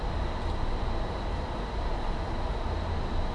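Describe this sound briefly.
Steady low rumble and hiss of office ventilation, with a faint, constant high whine over it.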